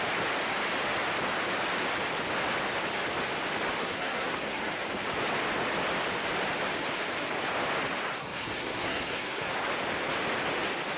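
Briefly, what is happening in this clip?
Steady rush of wind over the microphone mixed with road noise, from a camera moving fast down a road.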